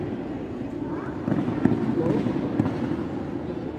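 A few sharp slaps and stamps from a pencak silat solo routine, echoing through a large hall, the loudest about halfway through. Steady background chatter runs under them.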